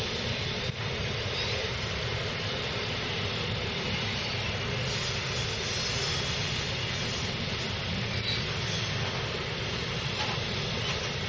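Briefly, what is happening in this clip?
Long freight train of covered bogie wagons rolling past close by: a steady, continuous rumble and rattle of steel wheels on the rails.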